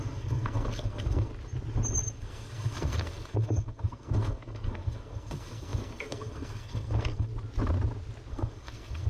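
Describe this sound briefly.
Wind rumbling on the microphone of a camera riding along on a bicycle, with irregular knocks and clicks scattered throughout.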